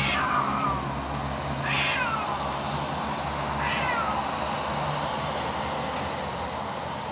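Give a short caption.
Street cats yowling at one another in a standoff.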